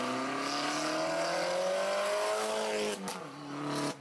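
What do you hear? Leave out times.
Opel Corsa slalom car's engine revving hard and lifting off again and again between cones, its pitch climbing and dropping several times.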